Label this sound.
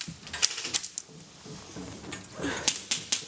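airsoft gun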